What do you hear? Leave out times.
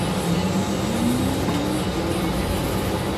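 Steady engine and road rumble inside a moving city bus.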